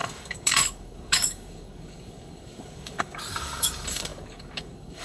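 Several sharp clinks and light knocks of small hard objects at irregular intervals.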